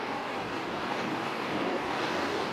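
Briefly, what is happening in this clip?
Waves washing against the shore: a steady rushing of water that swells and eases gently.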